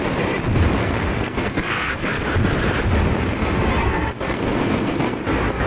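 Fireworks going off without a break: a rapid, continuous run of bangs, pops and crackles from many shells at once.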